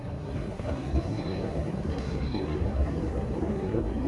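Steady low mechanical rumble with a faint high whine, in an underground metro station, heard while riding a long escalator.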